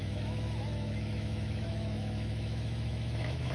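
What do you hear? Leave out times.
A rock-crawling Jeep Wrangler's 4.8-litre LS V8 labours at low revs on a rock ledge.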